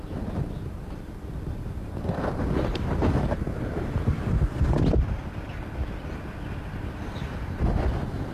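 Movement sounds of a xingyi form performed on stone paving: silk clothing swishes and footwork scuffs, with one sharp impact about five seconds in, the loudest sound.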